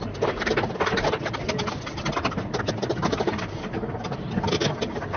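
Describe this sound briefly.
A metal spoon clinking and scraping against the inside of a stainless steel tumbler as an omelette mixture is beaten in it, in quick irregular taps.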